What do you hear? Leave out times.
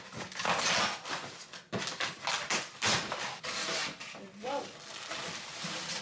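Packing tape ripped off a cardboard shipping box in several sharp pulls.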